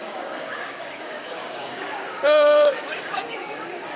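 Crowd chatter echoing in a large indoor hall, and about two and a half seconds in, one loud yell held on a steady pitch for about half a second.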